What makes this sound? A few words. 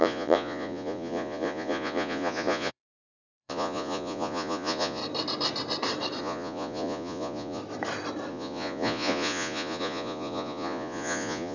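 pencil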